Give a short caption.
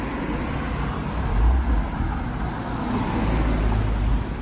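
City street traffic: a steady rumble of passing cars.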